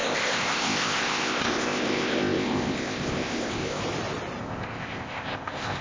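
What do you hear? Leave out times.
Jet engine noise from an F/A-18-type fighter on an aircraft carrier's flight deck.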